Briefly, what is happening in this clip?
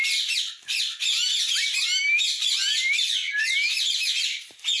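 Cage parrots chattering, many shrill whistles and squawks overlapping without a break.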